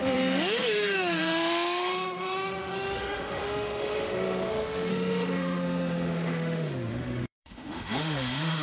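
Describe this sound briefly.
Motorcycle engines revving, the pitch rising and falling again and again.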